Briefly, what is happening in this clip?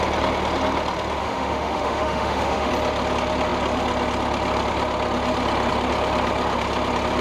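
Model T Ford four-cylinder flathead engine of a homemade tractor running steadily as the tractor drives.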